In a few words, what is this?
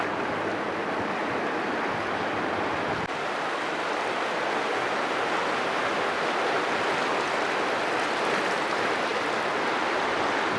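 river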